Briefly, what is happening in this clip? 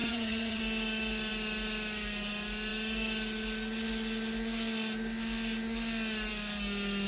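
Micro rotary tool grinding a stone: a steady motor whine that sags in pitch when the bit is pressed in, with a hissing grind that comes and goes as the bit touches the stone.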